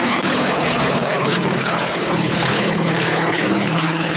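Two Sukhoi aerobatic planes' radial engines droning steadily overhead as they fly in formation, their pitch sagging and recovering about two seconds in.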